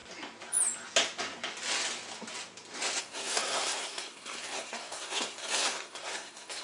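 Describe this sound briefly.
Things being handled on kitchen pantry shelves: jars, bottles and containers clattering and knocking, with rustling of packets.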